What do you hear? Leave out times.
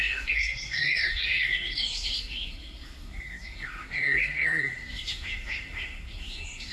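Songbirds singing, several voices overlapping in bouts of chirps and quick trills, over a faint, steady low hum.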